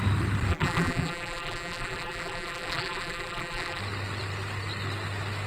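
A faint, steady low hum over outdoor background hiss, with a brief cut-out in the sound a little under half a second in.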